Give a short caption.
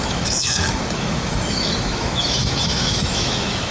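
Birds chirping and calling in several short, high-pitched bursts over a steady outdoor background.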